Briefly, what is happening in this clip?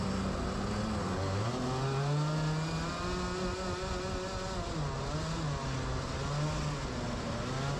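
Two Rotax Max 125 cc two-stroke kart engines running together.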